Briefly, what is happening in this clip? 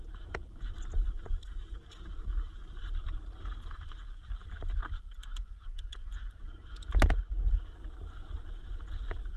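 Electric mountain bike ridden over a dirt trail: wind rumbling on the on-board microphone, tyre noise, and sharp rattles and knocks from bumps.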